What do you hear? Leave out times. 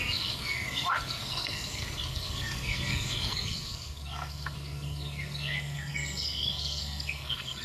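Pond chorus of many short chirping and trilling calls.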